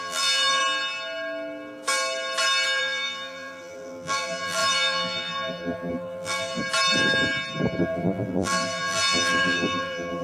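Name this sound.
church bell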